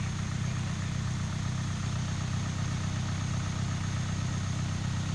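A 4x4's engine idling steadily, an even low hum with no revving.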